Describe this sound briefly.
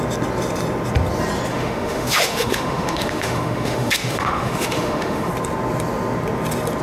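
FrogTape painter's tape being peeled off the roll in short strips to line a stainless steel tumbler's rim.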